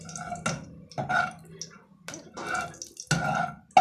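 Metal spatula stirring popcorn kernels in hot ghee in a steel pot: repeated scraping strokes against the pot about every half second, with a light ring from the metal.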